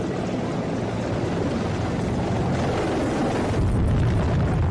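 Low-flying military attack helicopters passing close: loud rotor and turbine noise. From about four seconds in, a heavy low rumble of rotor downwash buffets the microphone.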